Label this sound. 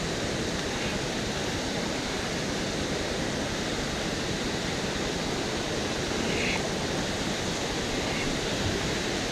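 waterfall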